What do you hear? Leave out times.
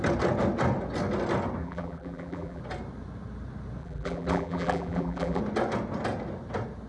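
Hitachi ZX200LC-3 20-ton excavator's diesel engine running steadily while the hydraulic boom, arm and bucket are worked. Repeated short bursts of knocking and louder hydraulic noise come as the arm and bucket move.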